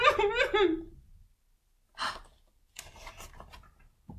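A woman's mock crying, a wavering whimpering sob for about a second and a half, acting out the princess crying. Then a short breath and a few faint rustles and a click as the big picture book is handled.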